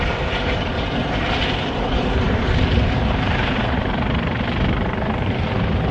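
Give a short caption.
Eurocopter AS365 N3 Dauphin twin-turbine helicopter flying past: loud, steady rotor and engine noise with whining tones that slowly slide up and down in pitch.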